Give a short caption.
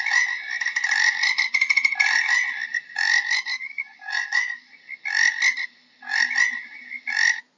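Frogs croaking.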